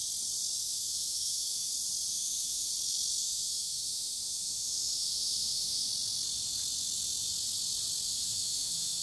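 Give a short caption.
A chorus of cicadas buzzing in a loud, steady, high-pitched drone.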